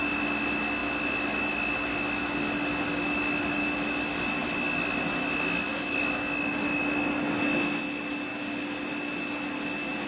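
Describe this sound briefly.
Rüsch RDU302-600 automatic beam drilling and sawing line running: a loud, steady mechanical whine with several high fixed tones.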